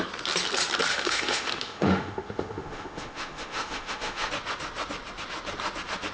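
Cloth rubbing back and forth over a pair of steel pliers, wiping off old congealed preservative oil. Uneven strokes at first, a sharp click about one and a half seconds in, then a fast, even rubbing rhythm.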